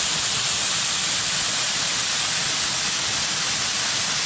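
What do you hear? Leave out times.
Waterfall pouring into a rock pool.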